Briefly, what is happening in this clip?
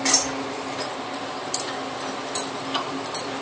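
Metal clinks and clicks of hand tools and fasteners against motorcycle parts during dismantling.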